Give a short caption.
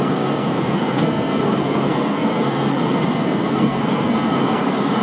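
Diesel engine of a 2000 Volvo WG64 crane truck running steadily, with a steady high whine over it, while the truck-mounted hydraulic crane swings its fork attachment.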